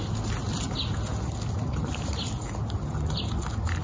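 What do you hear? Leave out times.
Guinea pigs feeding on carrot pieces: faint chewing, crunching and rustling, with a few louder clicks.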